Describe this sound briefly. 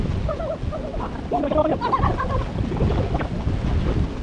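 Swimmers splashing through pool water during a swimming race, with wind rumbling on the microphone and scattered shouts.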